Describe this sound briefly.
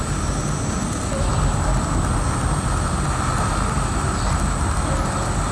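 Steady outdoor background rumble coming in through an open balcony door, with a faint high steady tone over it.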